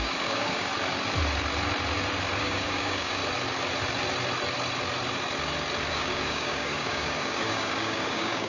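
Resemin Raptor 55 long-hole drilling rig at work, boring with a 64 mm bit: a loud, steady mechanical din that drops off sharply just before the end.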